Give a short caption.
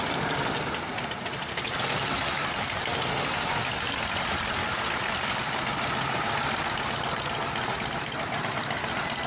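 Motorcycle engines running, mixed with indistinct voices of people nearby.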